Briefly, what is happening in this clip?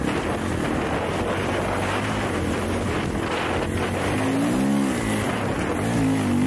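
Snowbike engine, a dirt bike converted with a front ski and rear track, running under load as it rides through deep snow, its revs rising and falling.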